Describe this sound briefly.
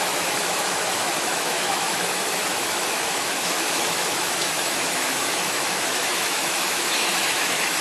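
Steady rush of running water from a park pond's fountain.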